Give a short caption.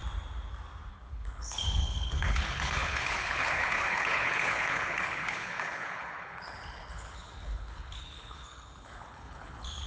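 Table tennis rallies: the ball clicking off the bats and the table in quick succession, each hit with a short high ping, in runs separated by pauses between points, with footsteps thudding on a wooden gym floor.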